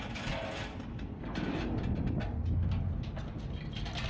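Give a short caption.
A steady diesel rumble from the truck crane, under an irregular rattle and clank of steel chain being wrapped and hooked around an H-beam pile against the leads.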